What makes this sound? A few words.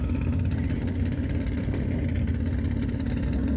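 car engine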